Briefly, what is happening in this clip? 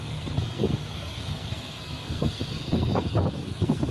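Jet airliner engines running steadily, a continuous rush with a high steady whine over it.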